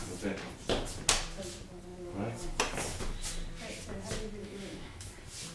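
Low, indistinct talking, with a few sharp taps and shuffles of shoes on a hardwood floor as the two move about.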